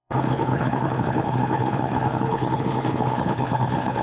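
Arctic Cat ZR 600 snowmobile's two-stroke twin engine idling steadily, with a fast, even flutter.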